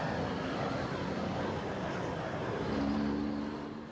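Gas torch burner roaring steadily while heat-shrinking a fiberglass-reinforced wear cone sleeve onto a pipeline joint, dropping away at the very end.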